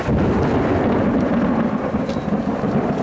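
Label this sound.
thunderstorm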